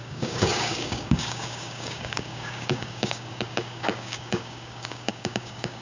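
Irregular sharp taps and clicks of hands handling things close to the phone, about a dozen over several seconds, with a short soft rush about half a second in.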